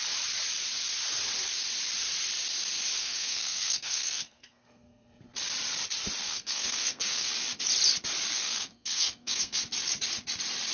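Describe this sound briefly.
Gravity-feed compressed-air paint spray gun hissing as it sprays paint. The hiss comes in long stretches broken by brief gaps.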